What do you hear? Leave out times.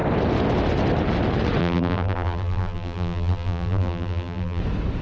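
Rushing air buffeting a skydiver's camera microphone.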